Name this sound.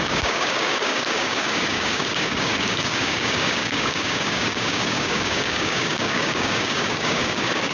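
water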